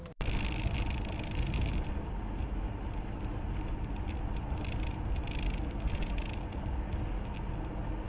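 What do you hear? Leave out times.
Inside a moving car.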